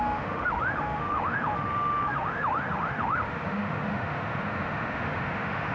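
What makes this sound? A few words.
jet engine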